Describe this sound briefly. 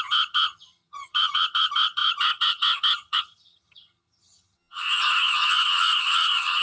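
Khiat i-mo frogs calling: long bouts of rapid, pulsed croaking broken by short pauses.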